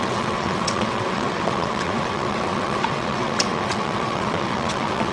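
Wooden spoon stirring thick tomato meat sauce in a stainless steel stockpot, with a few light clicks of the spoon against the pot, over a steady background hum.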